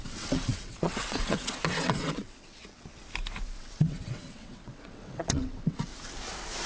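A small hinged wooden cabinet door being opened and closed, with sharp clicks and knocks from the door and its catch, and rustling as things inside the cupboard are handled.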